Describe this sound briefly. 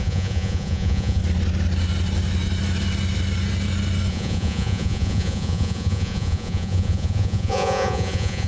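Double-stack intermodal train of loaded container well cars rolling past with a steady low rumble.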